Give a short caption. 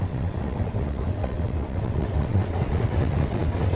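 Two steam locomotives double-heading a train, Strasburg Rail Road's No. 89 (a 2-6-0) and No. 90 (a 2-10-0), working steadily with rail clatter.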